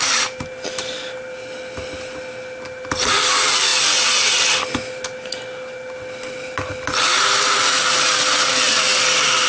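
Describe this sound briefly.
Cordless power screwdriver running as it drives screws into a plastic RC-car chassis brace, in four spells with short pauses between.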